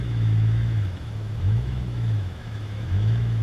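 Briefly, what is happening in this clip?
Off-road competition buggy's engine running at low revs with slow changes in pitch.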